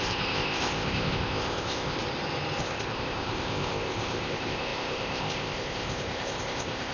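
Steady background noise with a faint low hum, broken by a few brief high hissy bursts near the start, about two and a half seconds in and near the end.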